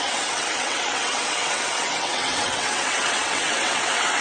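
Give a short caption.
Dyson Supersonic hair dryer running steadily, an even rush of blown air. The level rises and falls a little as the dryer is moved over the hair.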